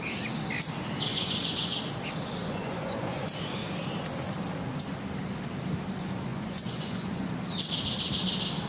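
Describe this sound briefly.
Looped recording of birds chirping: short, sharp high chirps and a buzzy trill.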